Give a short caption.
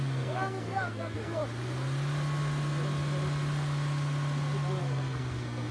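Suzuki Jimny's petrol engine revving in repeated surges under load as it claws up a steep, muddy bank.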